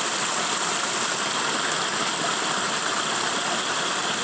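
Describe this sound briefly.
Muddy runoff water rushing steadily over rocks in a small flooded stream channel, an even splashing roar with no breaks.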